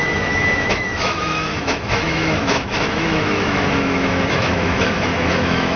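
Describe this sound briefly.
Porsche 997 GT3 Cup's flat-six engine heard from inside the cockpit at full racing pace.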